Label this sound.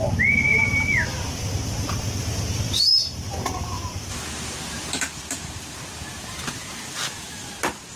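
feed bowl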